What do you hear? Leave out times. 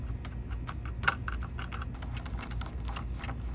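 Scattered light clicks and taps of small parts being handled on the front chassis of a Pioneer SX-1980 receiver.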